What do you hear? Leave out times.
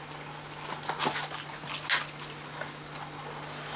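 Shih Tzu puppy's jaws snapping shut as it bites at soap bubbles.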